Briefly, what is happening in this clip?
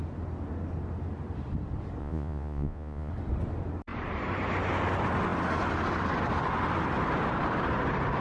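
Noise of a moving road vehicle heard from inside.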